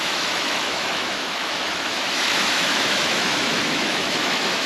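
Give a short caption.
Ocean surf washing onto a beach.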